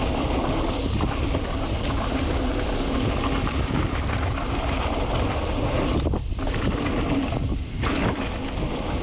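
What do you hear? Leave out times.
Mountain bike riding fast down a dirt singletrack: tyres rolling over dirt and dry leaf litter and wind on the microphone make a steady rushing noise, briefly easing a few times.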